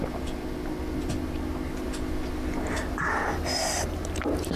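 Close-miked drinking from a glass: faint mouth clicks and swallows, then a breathy rush of air a little over three seconds in.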